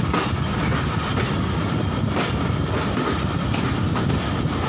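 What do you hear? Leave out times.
Passenger train running along the track, heard from inside a coach: a steady rumble with the wheels clicking at irregular intervals over rail joints.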